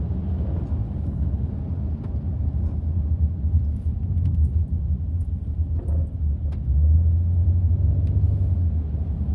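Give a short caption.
Engine and road noise inside a moving car's cabin: a steady low rumble.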